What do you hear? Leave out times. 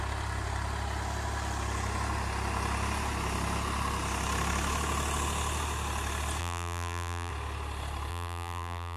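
Swaraj 855 FE tractor's three-cylinder diesel engine running steadily under load as it pulls a cultivator through the soil.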